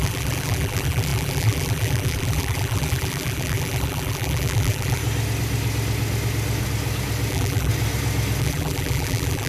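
Chrysler V8 engine with a Carter Thermoquad four-barrel carburetor idling steadily at about 1,000 rpm, the idle speed easing down slightly as it is backed off during idle tuning.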